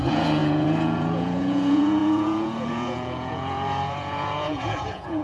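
Historic Porsche 911 rally car accelerating hard out of a corner, its engine note climbing through the revs, breaking at two upshifts about a third and near the end of the way through, as it pulls away down the stage.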